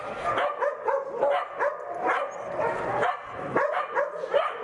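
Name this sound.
dogs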